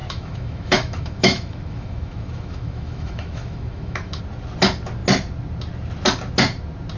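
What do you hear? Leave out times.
Doser lever of an Obel Junior coffee grinder pulled by hand, each pull giving a pair of sharp clicks as the doser ratchets round a notch on its makeshift pawl spring cut from a metal ruler.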